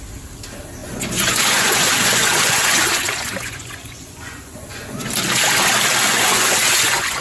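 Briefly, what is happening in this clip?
Panasonic NA-FD10X1HRM top-load washing machine in its wash cycle.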